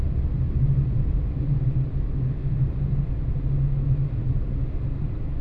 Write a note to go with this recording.
from Banqiao Station to Wanhua Station, Sony PCM D50 + Soundman OKM II